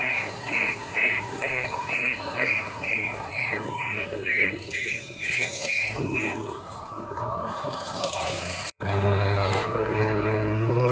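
JCB 3DX backhoe loader's diesel engine running steadily, then revving up near the end after a brief cut. Over the first half there is a fast, high-pitched pulsing of about three beats a second.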